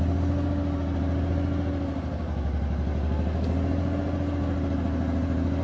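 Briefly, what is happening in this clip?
Bulldozer's heavy diesel engine working under load.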